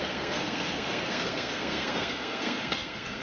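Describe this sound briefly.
Container flat wagons of a freight train rolling past, the wheels clicking over rail joints.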